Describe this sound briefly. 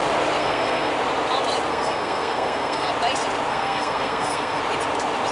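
Inside a moving car: steady road and engine noise with an indistinct voice talking underneath.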